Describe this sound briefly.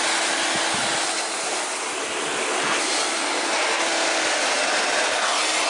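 Miele Silverstar S280i canister vacuum cleaner (1200 W motor) running with a steady hum, its level dipping and rising a little while the power-control buttons are pressed.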